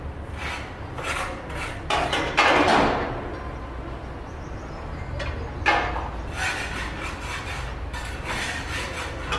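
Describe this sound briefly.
Steel rebar and steel-fixing pliers clinking, rattling and scraping against each other on a work table as bars are handled and tied. The strikes are irregular.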